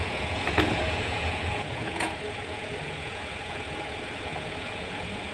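Two light metallic clicks, about a second and a half apart, as small steel bolts with nuts and a perforated flat steel plate are handled and knocked together, over a steady background hiss.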